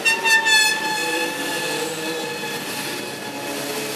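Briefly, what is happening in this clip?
A column of motorcycles riding past at low speed, engines running, with riders tooting their horns several times.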